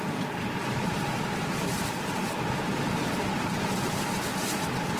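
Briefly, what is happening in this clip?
Steady road and engine noise heard inside the cabin of a car driving down a street.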